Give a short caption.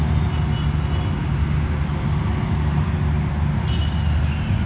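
Steady rumble of city traffic with scattered faint horn toots.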